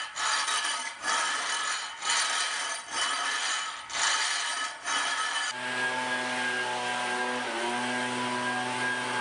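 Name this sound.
leaf blower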